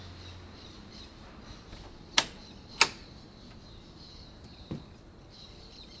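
Two sharp clicks about two-thirds of a second apart, then a fainter one, from the lock or latch of a wooden front door being worked to open it. Birds chirp faintly throughout.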